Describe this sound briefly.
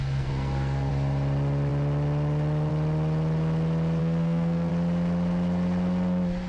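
Honda Civic Type R FK8's turbocharged four-cylinder engine heard from inside the cabin, pulling hard on track.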